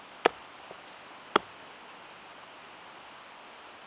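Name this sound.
hatchet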